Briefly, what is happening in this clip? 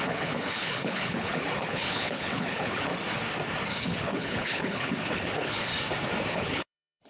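Moving passenger train heard from the open doorway of its carriage: loud, steady noise of the wheels running on the rails with a clickety-clack rhythm.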